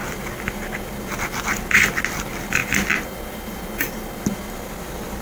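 A knife clicking and scraping against a ceramic plate as a cake is cut through, in a cluster of short sharp strokes about one and a half to three seconds in, with one more click a second later.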